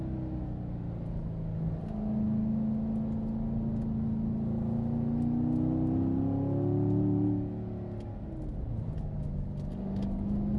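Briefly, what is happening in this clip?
Chevrolet Corvette C7's 6.2-litre V8 accelerating hard, heard from inside the cabin. Its pitch climbs steadily through each gear and drops sharply at each upshift of the eight-speed automatic, several times over, with road and wind noise underneath.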